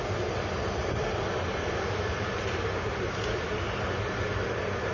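Boeing 747-400 jet airliner's four engines running at approach power as it flares over the runway, a steady rumble.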